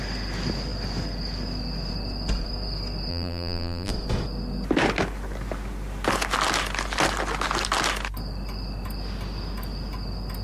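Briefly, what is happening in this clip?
Small objects being handled and rummaged through: about eight clusters of quiet clicks, knocks and crinkling. A faint, high, steady whine is heard in the pauses between them.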